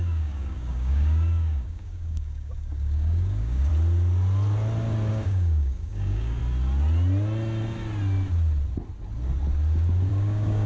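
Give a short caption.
Suzuki SJ410 off-roader's engine revving up and down again and again under load as it claws through a deep snow rut.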